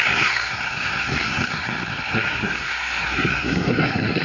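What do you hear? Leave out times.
New Holland 7840 tractor's diesel engine running steadily under load while it pulls an 18-disc harrow through dry ground, heard from across the field, with irregular gusts of wind on the microphone.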